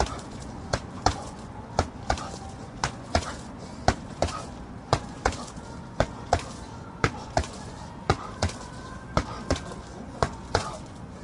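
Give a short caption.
Boxing gloves punching a heavy bag.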